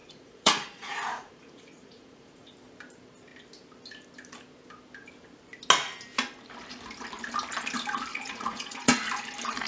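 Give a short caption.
Stainless steel hand-cranked food mill working tomato pulp.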